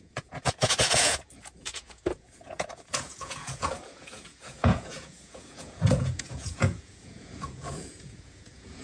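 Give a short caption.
Handling sounds as a woofer is worked out of an onn. Large Bluetooth party speaker's cabinet.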